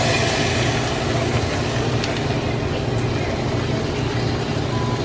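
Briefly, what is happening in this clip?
Butter and chopped garlic sizzling in a hot pan while cream is poured in from a carton.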